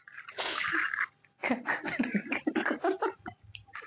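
A person's voice making non-speech sounds: a short breathy burst, then a rapid run of short pulses lasting nearly two seconds.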